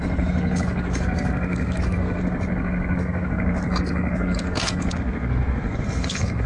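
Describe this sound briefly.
Low steady rumble of a small boat out on open water, with scattered light clicks and knocks as a fishing hand line is hauled and handled.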